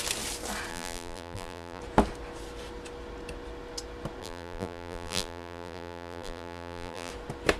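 Hands handling and opening a cardboard box. A brief scraping rustle of cardboard comes first, then a few scattered taps and knocks, about three of them, over a faint steady hum.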